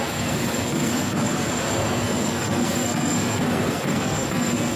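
Building-site work noise: a machine running with a stuttering low hum and a thin steady high whine, and from about halfway through, short knocks or scrapes about twice a second.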